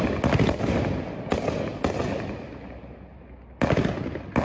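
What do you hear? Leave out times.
A 20-shot, 500-gram consumer firework cake firing: a rapid series of sharp launch reports and aerial bursts in clusters with short lulls between, each burst trailing off.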